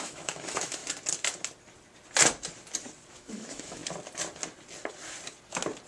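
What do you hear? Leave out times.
Softbox fabric rustling and crinkling as it is handled and slid onto a studio strobe.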